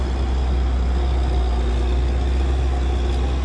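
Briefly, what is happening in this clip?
A loaded Hino truck's diesel engine pulling at low revs through a steep hairpin climb.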